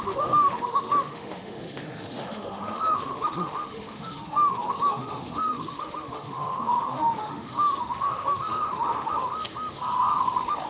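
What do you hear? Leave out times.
Zebra doves (perkutut) cooing, several phrases overlapping one another almost without a break.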